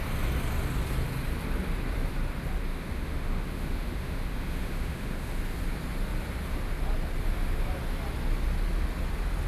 Traffic Noise, Sony PCM D50 + Soundman OKM II
楊梅鎮 Taoyuan County, Taiwan